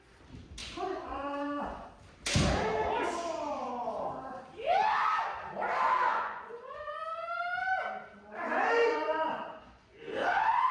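Kendo fencers' kiai: a series of long, drawn-out shouted cries from several voices, overlapping, sliding up and down in pitch. One sharp impact sounds about two and a half seconds in.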